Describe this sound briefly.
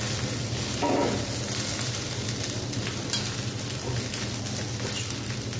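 Boiled taro root pieces (arbi) sizzling in oil in a nonstick pan, with a steady frying hiss.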